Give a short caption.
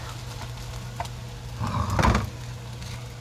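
Pork kimchi frying in a small metal pan, a faint sizzle with light clicks of chopsticks against the pan as it is stirred.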